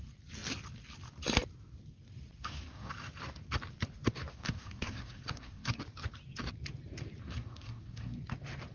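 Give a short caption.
A wooden pestle pounding chilies and garlic in a clay mortar. There are a couple of separate knocks.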